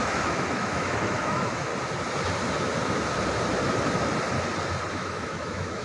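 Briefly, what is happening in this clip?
Ocean surf breaking on a sandy beach.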